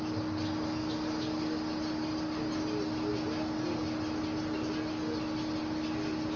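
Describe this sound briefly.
Indistinct voices of people talking at a distance, over a steady low hum.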